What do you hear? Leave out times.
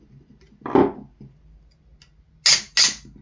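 Silverback MDR-X airsoft electric gearbox with the V2 upgrade kit, run from an 11.1 V LiPo through its semi-auto trigger board and cycling in single shots, a sharp clack per cycle.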